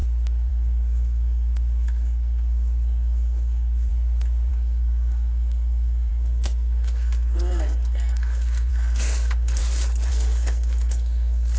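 A steady low hum throughout, with scattered light clicks of clothespins being pulled off a deco-mesh rose and handled, and a crinkly rustle of the mesh about nine seconds in.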